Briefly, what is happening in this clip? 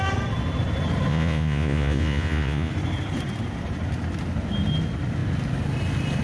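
Street traffic of motorcycles and auto-rickshaws running steadily.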